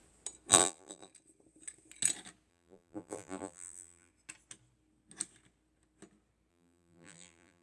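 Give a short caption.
Two die-cast metal toy vans being turned over by hand and set down on a hard desk top: a string of sharp clicks and clatters.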